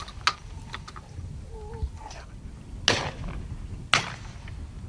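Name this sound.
gunshot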